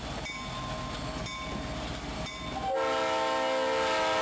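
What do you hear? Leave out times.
Nathan Airchime RS-3L three-chime locomotive horn on a CSX diesel sounding a series of blasts as the train passes.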